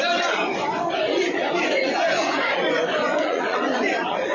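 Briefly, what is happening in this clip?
Many people talking over one another at once: continuous crowd chatter.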